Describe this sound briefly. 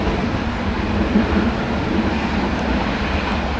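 Jet engines of a Ryanair Boeing 737-800 running as it taxis, a steady low rumble.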